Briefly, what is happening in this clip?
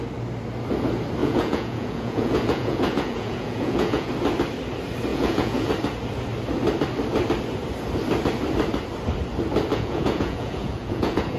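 A 14-car 285 series sleeper electric train passing through a station without stopping, its wheels clattering rhythmically over the rail joints.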